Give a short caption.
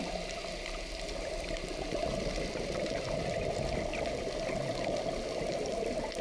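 Underwater reef ambience heard through a camera's waterproof housing: a steady, muffled wash with scattered faint clicks.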